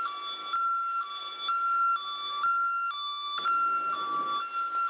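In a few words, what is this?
ambulance siren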